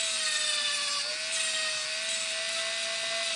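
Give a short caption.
A Dremel rotary tool running at high speed with a steady whine, its spinning accessory pressed against a steel monkey wrench to clean the metal surface. The pitch dips and wavers slightly as the tool is loaded against the wrench.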